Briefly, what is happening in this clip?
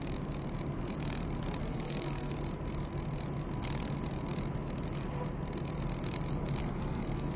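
Steady driving noise of a car cruising at about 85 km/h, heard inside the cabin: a constant low rumble of engine and tyres with a faint steady whine.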